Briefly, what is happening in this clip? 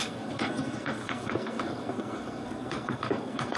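Hard plastic panels of a compost tumbler being handled during assembly: scattered light clicks and knocks.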